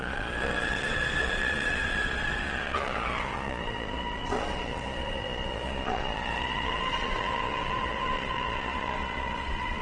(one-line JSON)
{"title": "Western train station, Zachodnia, Poznan - sliding doors", "date": "2020-03-18 06:33:00", "description": "underpass at the western train station in Poznan. the stairs to the station are separated by heavy, glass sliding doors which make lamenting sound when opening and closing. the knocking sound towards the end is an escalator. it's early in the morning, a few people passing by. train announcements diffused in the long corridor. (roland r-07)", "latitude": "52.40", "longitude": "16.91", "altitude": "79", "timezone": "Europe/Warsaw"}